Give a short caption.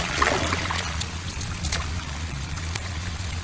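Hands scooping and splashing in shallow muddy paddy water.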